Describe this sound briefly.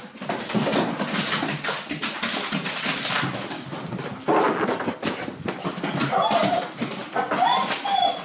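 Dogs at rough play.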